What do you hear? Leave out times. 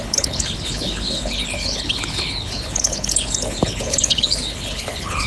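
European goldfinches chirping and twittering, many short high calls throughout.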